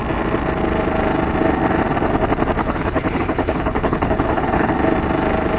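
Drawn-out creaking of a door hinge: a fast, rattling grind that grows louder about one and a half seconds in and eases off near the end.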